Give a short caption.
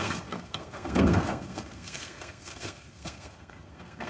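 Heavy ash firewood rounds being lifted from a pickup bed and set onto a stack: a series of dull wooden thuds and knocks.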